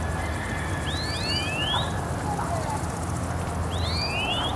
a bird in the trees which chirp was rather spacey. +swarms of crickets + heavy traffic
Poznan, Poland